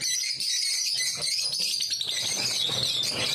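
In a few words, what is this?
birds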